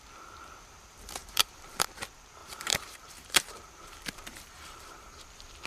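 Hands tearing and breaking apart the fibrous, rotting pith of a fallen palm trunk: a run of crackles and sharp snaps as the fibres give way, clustered in the middle.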